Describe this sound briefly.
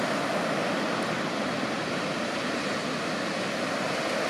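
Ocean surf.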